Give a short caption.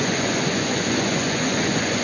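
Shallow rocky stream flowing: a steady, even rush of water.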